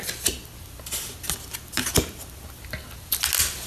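Hockey trading cards being handled: a few soft clicks and taps spaced out as the cards are shifted in the hand, then a quick flurry of handling clicks near the end.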